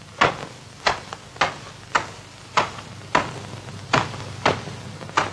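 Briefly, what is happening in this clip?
Boots stamping on seabird eggs, a sharp crack with each stamp as the shells break, about ten in all at an uneven pace.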